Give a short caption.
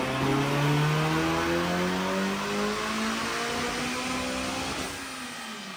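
Supercharged Honda Civic FN2 Type R's K20 2.0-litre four-cylinder engine making two full-throttle pulls on a rolling-road dyno.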